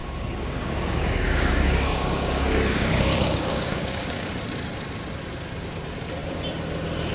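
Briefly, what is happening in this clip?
Road traffic going by.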